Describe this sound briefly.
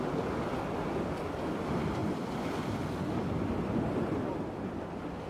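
Rough sea surf breaking and washing against rocks, with wind blowing across the microphone.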